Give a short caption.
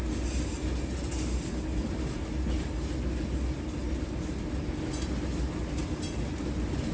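Vintage J.G. Brill trolley car running along the track, heard from inside the car: a steady low rumble of the wheels on the rails under a constant hum, with a few brief high hisses.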